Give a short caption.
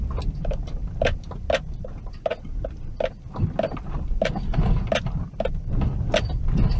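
Vehicle driving slowly on a dirt road, heard from inside: a low rumble of engine and tyres.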